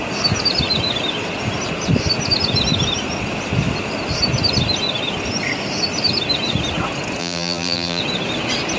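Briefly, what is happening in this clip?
Plain prinia (ciblek sawah) singing.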